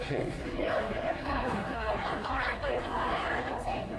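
Chatter of several people talking in a large hall, their voices overlapping, with one voice louder right at the start.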